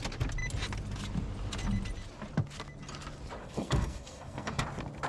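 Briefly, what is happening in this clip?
Footsteps crunching through dry leaf litter, with rustling and knocks from the camera being carried, beside a pickup truck whose engine hums steadily underneath.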